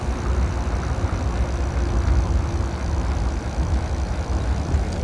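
Electric mountain bike rolling along a paved path, with steady tyre noise and heavy wind rumble on the microphone.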